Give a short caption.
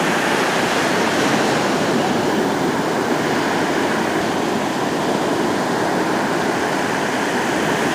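Ocean surf breaking and washing up the beach: a steady, unbroken rush of water noise.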